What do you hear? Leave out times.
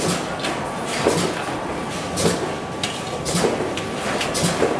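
Stainless steel wire dish-rack panels clanking and rattling as they are handled and stacked at a press brake.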